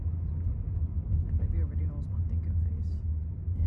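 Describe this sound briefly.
Steady low rumble of a moving car heard from inside the cabin, road and engine noise, with a few short stretches of quiet voice.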